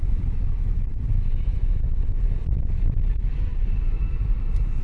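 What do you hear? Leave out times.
Loud, steady low rumble of wind buffeting the phone's microphone in a moving car, mixed with the car's road noise.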